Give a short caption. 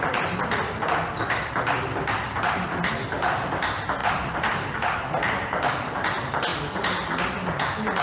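A table tennis ball hit back and forth in a long, steady rally.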